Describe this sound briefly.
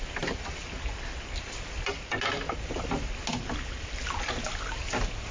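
Knocks and bumps of rods, reel and landing net against a wooden fishing boat as a fish is reeled in and netted aboard.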